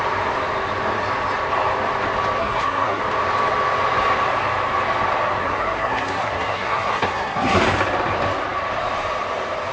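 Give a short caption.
C-Train light rail car running along the track, heard from inside at the front.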